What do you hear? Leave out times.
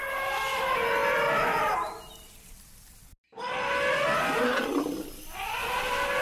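Elephant trumpeting: loud, drawn-out calls with wavering pitch.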